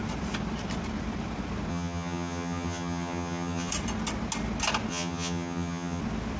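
Steady background noise with a constant low hum, and a few short metallic clicks and clinks about four to five and a half seconds in as a truck's rear drum-brake shoe and its fittings are handled into place.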